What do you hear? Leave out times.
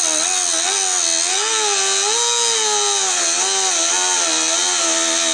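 Small grinder spinning an abrasive disc against the rusted steel seam of a car floor pan, throwing sparks as it grinds off an old weld. Its whine sags and rises in pitch as the disc bites and eases.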